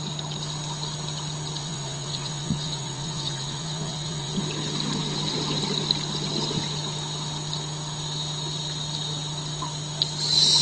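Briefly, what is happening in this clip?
Underwater sound of a scuba diver breathing.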